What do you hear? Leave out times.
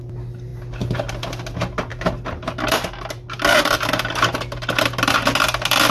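Plastic housing of an Epson XP-340 inkjet printer being handled and pried apart: dense runs of clicks, rattles and scrapes as a screwdriver works at the snap-fit clips and the side panel is pulled loose, over a steady low hum.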